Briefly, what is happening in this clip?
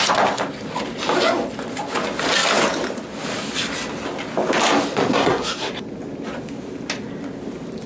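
Someone settling at a table and rummaging in a cloth backpack: a string of irregular rustles, scrapes and knocks as things are handled and set down.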